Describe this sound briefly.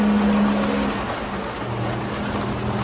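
A motor engine running steadily.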